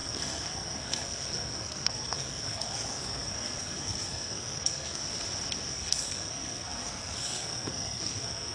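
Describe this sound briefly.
Night insects trilling: one steady, continuous high-pitched note.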